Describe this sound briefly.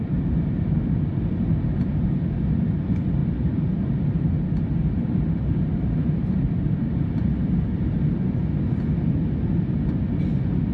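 Airbus A321 engines and airflow heard inside the passenger cabin during the climb after takeoff: a steady, deep, even noise that neither rises nor falls.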